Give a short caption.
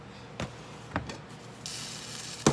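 A few sharp knocks and clinks of things being handled and set down on a kitchen counter by a glass blender jar.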